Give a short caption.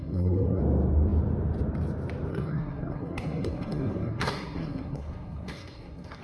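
Small cardboard box being opened and a plastic device slid out of it: scattered light taps and scrapes of card.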